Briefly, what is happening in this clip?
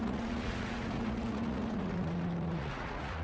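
Onboard sound from a camera riding on a foam RC glider in flight: loud wind rush over the microphone, with the steady hum of the model's motor.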